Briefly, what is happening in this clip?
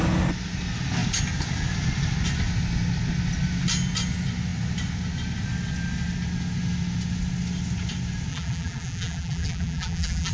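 Versatile Delta Track 550 tractor's 15-litre Cummins diesel running steadily and loud.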